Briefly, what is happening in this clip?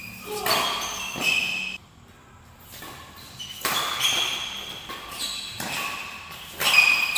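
Badminton doubles rally: sharp cracks of rackets hitting the shuttlecock at an uneven pace, with short high squeaks of court shoes on the floor, echoing in a large hall.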